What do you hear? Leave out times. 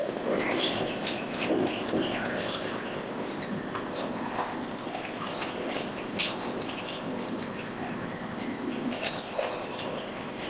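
Close-up eating sounds of rice and fish curry eaten by hand: wet mixing of rice and curry by fingers, chewing and lip smacks, with many short, sharp clicks scattered throughout.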